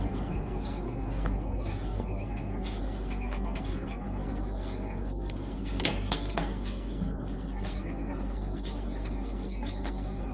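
Colour pencil scratching faintly on sketchbook paper as a drawing is shaded in, over a steady low hum. Two light clicks come about five and a half seconds in.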